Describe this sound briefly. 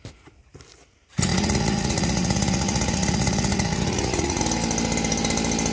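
Messer JH-70 two-stroke petrol post driver hammering a 40×40 steel pipe into the ground with its large, spring-loaded striker attachment.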